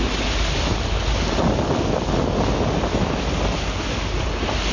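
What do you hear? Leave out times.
Wind buffeting the microphone over the rush and splash of sea water around a boat under way.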